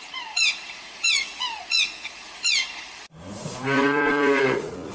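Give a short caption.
Cattle mooing.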